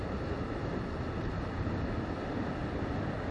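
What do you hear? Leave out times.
Paddle steamer Waverley under way and approaching.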